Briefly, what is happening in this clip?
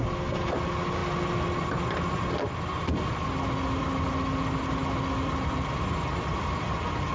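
A car at night.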